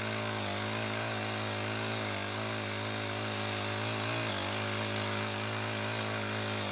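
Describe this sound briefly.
Honda GX35 four-stroke single-cylinder engine of a mini garden tiller running steadily at high speed.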